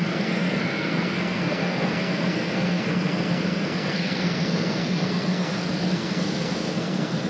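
Steady mechanical hum and rushing noise of cable-car station machinery running, with a strong low drone at an even level throughout.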